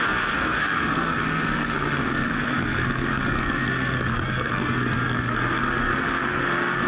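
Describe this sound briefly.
WISSOTA dirt-track modified race car's V8 engine running hard, heard on board over a steady roar, its pitch rising and falling over and over through the laps.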